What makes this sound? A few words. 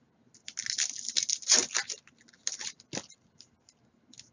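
card pack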